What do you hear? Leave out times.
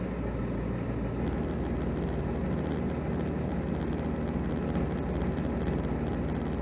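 Heavy diesel semi-truck engine idling steadily.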